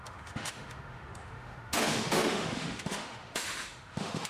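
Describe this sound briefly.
Gunfire.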